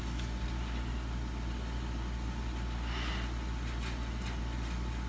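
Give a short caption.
Steady low background hum.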